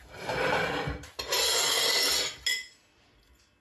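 Crisp baked shredded-pastry crust of an othmaliyeh cake crunching and rasping as a metal server cuts through and lifts a slice, in two scraping strokes. It ends with one sharp clink of metal on a plate about two and a half seconds in.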